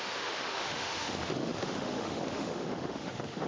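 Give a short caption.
Rough, storm-driven sea breaking on a rocky shore: a continuous wash of surf, with strong wind buffeting the microphone.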